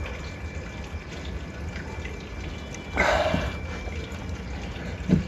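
A man drinking whisky and soda: a short breathy noise about three seconds in, then a single light knock near the end as the glass is set down on the table, over a steady low background hum.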